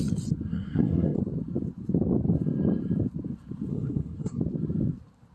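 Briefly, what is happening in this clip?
Uneven rumbling noise on a handheld phone's microphone.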